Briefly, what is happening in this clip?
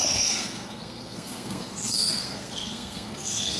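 Caged Gouldian finches calling.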